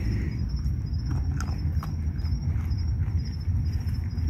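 Raccoons crunching hard dry food, with a few sharp crunches, over a steady, pulsing high trill of night insects.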